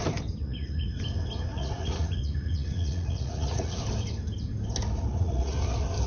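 Steady low rumble of wind on the microphone, with birds chirping. Over it comes the faint motor whine and rock-crunching of a Traxxas TRX-4 Bronco RC crawler crawling over rocks and leaves, with a few sharp clicks.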